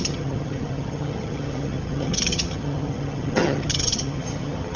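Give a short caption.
Ratchet wrench clicking in short, irregular strokes as it turns the adjuster of a MAN TGS truck's air-disc brake caliper, winding it back to make room for the new brake pads.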